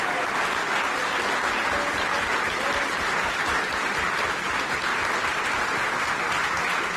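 Audience applauding, a dense steady clapping that carries on without a break.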